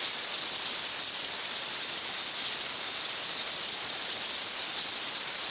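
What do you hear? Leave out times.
CNC waterjet cutter's high-pressure jet cutting through thick steel plate: a loud, steady, high-pitched hiss.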